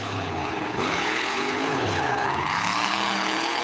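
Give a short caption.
Lifted off-road truck's engine revving hard, its pitch swinging up and down several times as the throttle is worked over a dirt jump.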